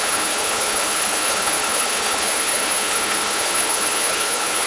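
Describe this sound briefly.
Steady hiss from an aircraft intercom audio feed, with a faint steady whine running through it.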